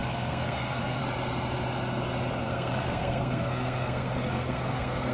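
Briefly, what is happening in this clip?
Case IH 2366 combine harvester's diesel engine and threshing machinery running steadily while harvesting soybeans, a constant low hum over an even mechanical whir.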